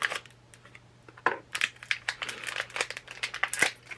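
A small cardboard mystery pin box being opened by hand and its packaging crinkled: a quieter start, then from about one and a half seconds in, a dense run of sharp crackles and rustles.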